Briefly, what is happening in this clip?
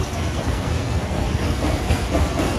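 Freight train of autorack cars rolling past: a steady noise of steel wheels on the rails, heaviest in a low rumble.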